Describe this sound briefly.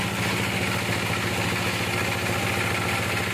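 Band sawmill running steadily with a constant low hum, its blade sawing lengthwise through a large log.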